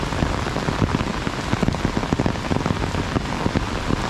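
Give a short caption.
Heavy rain falling on an umbrella held overhead, a dense, steady hiss of countless drops.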